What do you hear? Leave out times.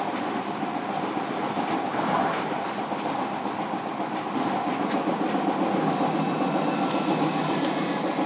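JR Kyushu 305 series electric train heard from inside a motor car while running: the whine of its Toshiba permanent-magnet motors and VVVF inverter over steady wheel-on-rail running noise, with occasional clicks of rail joints. The motor whine is clearest in the first part and fades into the running noise later.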